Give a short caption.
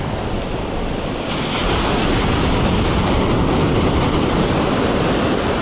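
Ocean surf breaking and washing up a sandy beach.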